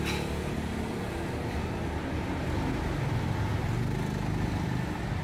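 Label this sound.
traffic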